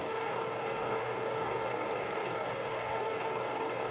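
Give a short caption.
An 8mm film projector running, a steady mechanical whir and clatter of the film transport that does not change with the pictures.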